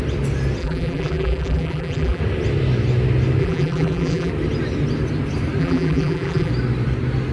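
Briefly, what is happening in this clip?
Steady low outdoor rumble, like distant road traffic, with faint hums that drift slightly in pitch.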